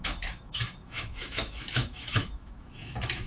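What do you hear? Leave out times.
A long-handled spade digging in a post hole.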